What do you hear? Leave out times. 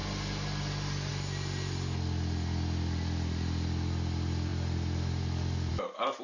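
2019 VW Golf R's turbocharged 2.0-litre TSI four-cylinder, heard through its standard quad-tip exhaust, holding a steady fast idle just after a cold start, its pitch shifting slightly a few times.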